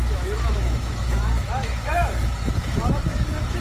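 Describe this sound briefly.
Land Rover Defender's engine running steadily close by.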